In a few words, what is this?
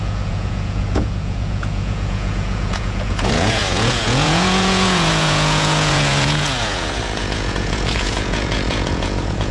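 chainsaw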